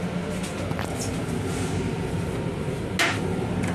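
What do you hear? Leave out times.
Steady low hum in an M7 commuter railcar's restroom.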